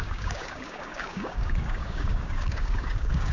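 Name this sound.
wind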